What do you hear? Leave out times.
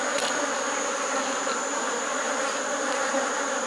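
Honeybees buzzing steadily around an opened hive, a dense even hum with a thin high whine above it and a few faint knocks.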